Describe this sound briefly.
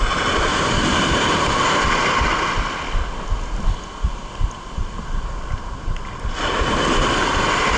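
Surf washing in over a shallow sandy beach, with wind buffeting the microphone.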